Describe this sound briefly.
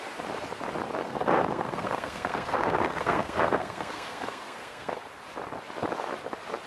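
Sea water rushing and splashing along the hull of a sailing yacht under way, swelling and easing with each wave, with wind buffeting the microphone.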